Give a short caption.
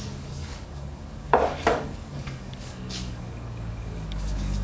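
A few sharp knocks and clinks from a stainless steel mixing bowl being handled on a floured work board.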